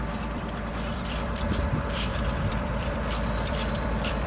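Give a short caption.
A tractor engine running steadily as it pulls a Sfoggia Itala vegetable transplanter in work, with frequent irregular metallic clicks and rattles from the transplanter's chain-driven planting units.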